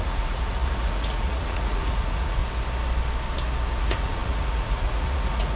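Several faint computer mouse clicks, widely spaced, over a low steady hum.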